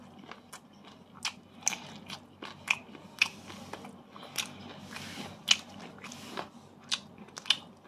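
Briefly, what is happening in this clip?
A person chewing crunchy food close to the microphone.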